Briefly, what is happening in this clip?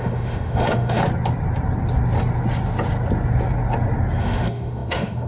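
Scattered light metallic clicks and clinks of hand tools on a nut and bolt as the power steering rack mounting nut is worked loose and spun off by hand, over a faint steady low hum.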